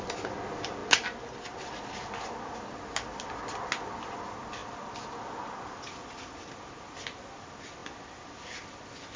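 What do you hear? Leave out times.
Black plastic folding tablet stand being handled and unfolded: scattered clicks and taps of its hinged parts.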